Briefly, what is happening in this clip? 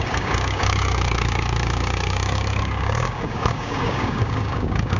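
Diesel engines running steadily at idle.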